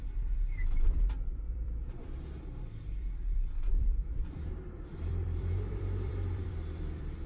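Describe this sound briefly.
Ford Ranger pickup's engine running with a low rumble while put under load in reverse gear, a test of the passenger-side engine mount, which is bad on this truck.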